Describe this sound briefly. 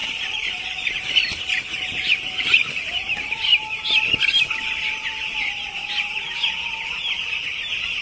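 A dense, continuous chorus of high-pitched peeping from hundreds of ten-day-old broiler chicks.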